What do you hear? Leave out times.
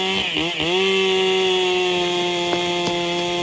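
Gas chainsaw cutting a snow-covered log, the engine held at high revs in long steady stretches, with its pitch sagging and climbing in between as the throttle eases and opens again.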